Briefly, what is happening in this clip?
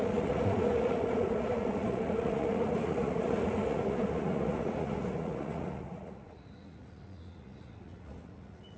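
Passenger train running along the track, heard from inside a carriage: a steady rumble of wheels on rail.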